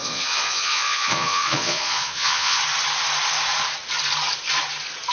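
Kitchen faucet on spray setting running into a stainless-steel double sink, splashing over hands and a nonstick frying pan being rinsed. The stream's sound shifts as the hands and pan move under it, with a few light knocks.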